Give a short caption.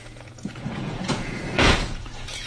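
Utensils clinking briefly.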